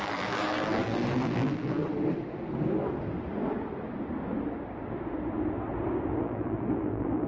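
F-15 Eagle's twin jet engines passing low overhead, a loud rushing roar. Its sharp, hissing top fades over the first few seconds as the jet flies away, leaving a steady deep rumble.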